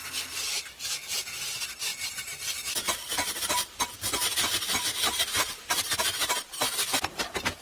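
Hand tools scraping and chipping at a hard-packed earth wall: a run of irregular rasping scrapes and knocks.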